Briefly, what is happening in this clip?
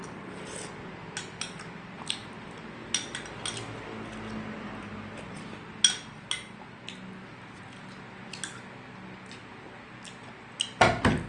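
Metal spoon clinking and scraping against a glass bowl and a china plate while eating.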